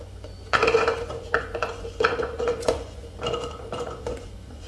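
A plastic spatula scraping and knocking inside a stainless steel bowl as cooked chickpeas are tipped out into a blender beaker, each knock setting the bowl ringing. About six or seven uneven scrapes and taps.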